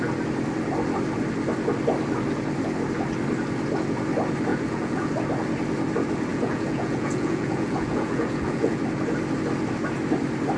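Aquarium pump running with a steady hum, with many small bubbling pops of water over it.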